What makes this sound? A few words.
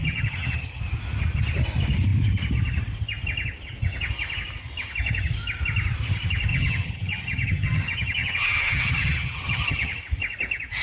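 bird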